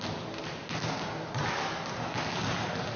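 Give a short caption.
Volleyballs being struck and landing on a sports-hall floor.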